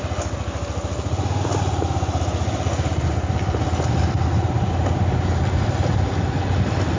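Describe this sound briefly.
Motorcycle engine running steadily while riding along a road.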